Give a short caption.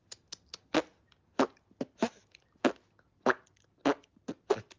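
Vocal beatboxing.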